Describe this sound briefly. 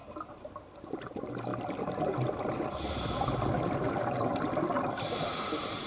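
A scuba diver's exhaled bubbles from the regulator, recorded underwater. There are two long bursts of bubbling.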